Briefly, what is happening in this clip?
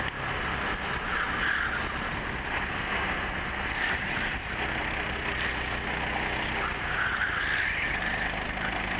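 Racing kart's engine heard from on board at race pace, its pitch rising and falling repeatedly as the driver works the throttle.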